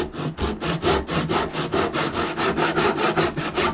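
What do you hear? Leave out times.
A woodworking tool working on wood with a fast, even back-and-forth rhythm.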